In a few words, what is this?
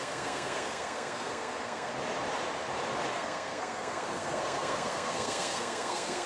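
bullet train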